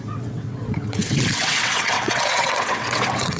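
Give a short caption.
A hand swishing and splashing through a thin, watery cement slurry in a plastic basin.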